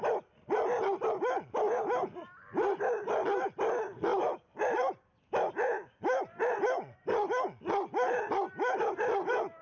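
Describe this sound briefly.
A pack of basset hounds barking and baying, several dogs at once, in a loud rapid chorus with only brief gaps.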